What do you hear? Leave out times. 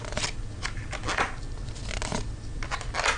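Tarot cards being dealt one at a time from the deck into a spread.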